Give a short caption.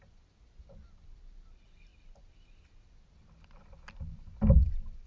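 Knocks and handling sounds on a plastic sit-on-top fishing kayak as a spinning reel is worked.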